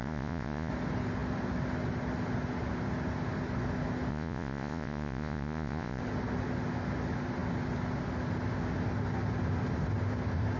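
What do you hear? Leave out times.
Steady cabin noise of an Airbus A380 taxiing, heard from a window seat over the wing: a continuous engine rumble with a steady hum.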